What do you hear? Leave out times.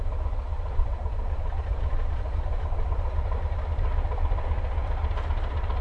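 Diesel engine of the Class 207 'Thumper' diesel-electric multiple unit 1317 running steadily, a constant low throb with a steady hum over it.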